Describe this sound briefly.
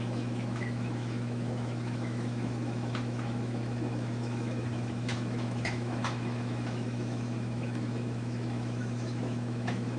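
Aquarium filter pump running: a steady low hum with water trickling and bubbling, and a few faint clicks here and there.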